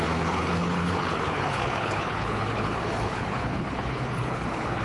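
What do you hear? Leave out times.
Road traffic on a busy street: car engines running steadily.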